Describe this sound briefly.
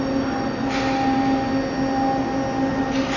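Steady machine hum made of several held tones.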